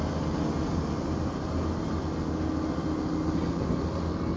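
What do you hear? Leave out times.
John Deere 8760 four-wheel-drive tractor's diesel engine running steadily while pulling a dirt scraper past, growing somewhat fainter as it moves away.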